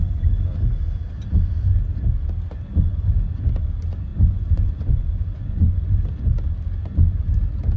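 Rain falling on a car's roof and windshield, heard from inside the cabin over a low, uneven rumble that swells every second or so.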